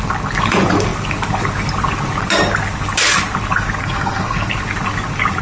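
Mathri rolls of potato and wheat-flour dough deep-frying in hot oil on a low flame: a steady sizzle with fine crackling. A few brief, louder knocks come about half a second in and around two and a half seconds in.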